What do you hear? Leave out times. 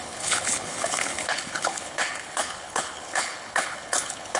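Batoning: a wooden baton striking the spine of a Habilis Bushtool knife again and again, driving the blade down through a small stick of wood.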